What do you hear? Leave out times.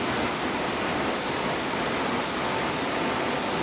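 PE protective film coating machine running: a loud, steady mechanical noise from its rollers and drives, with a few faint steady whines on top.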